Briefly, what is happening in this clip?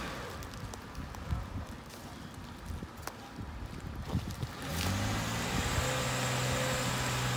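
Toyota Prado 120-series 4WD crawling over a rutted dirt track.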